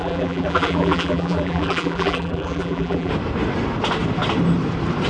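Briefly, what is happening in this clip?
State Railway of Thailand local passenger train running, heard from an open-windowed carriage: a steady rumble of wheels on rail with sharp clickety-clack as the wheels cross rail joints.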